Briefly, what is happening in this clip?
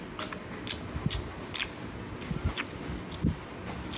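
Chewing a lemon Mentos candy.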